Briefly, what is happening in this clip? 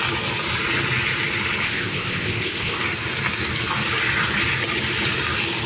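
Raw chicken pieces sizzling in hot oil and masala in an aluminium kadai as they are stirred, a steady hiss.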